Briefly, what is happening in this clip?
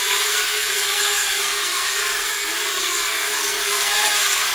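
Blade Inductrix Switch Air micro quadcopter wing in flight, its small electric motors and propellers making a steady whine whose pitch wavers up and down.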